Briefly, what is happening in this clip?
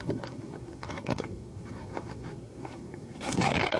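Rustling, crinkling and scattered knocks and creaks of a baby climbing out of her crib.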